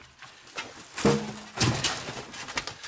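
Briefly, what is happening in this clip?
Unpacking handling noise: polystyrene foam packing rubbing and scraping against a boxed metal instrument, with several sharp knocks.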